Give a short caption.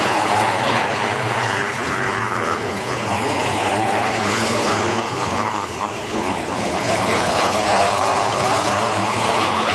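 Motocross sidecar outfits racing, their engines revving up and down over and over as they accelerate, corner and jump, with no let-up.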